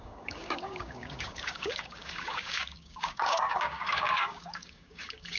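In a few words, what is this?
water splashing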